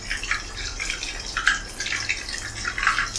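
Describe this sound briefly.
Coated mutton kababs deep-frying in hot oil: a steady sizzle with dense crackling and popping.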